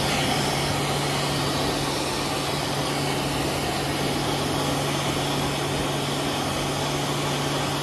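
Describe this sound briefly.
Electric Aire Model R push-button hand dryer starting up and running.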